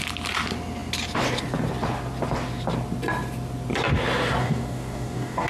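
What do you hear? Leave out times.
Handling noise: scattered knocks, clicks and rustles as the plastic AcuRite weather-station sensor unit is picked up off the kitchen counter and carried, with footsteps, over a faint steady hum.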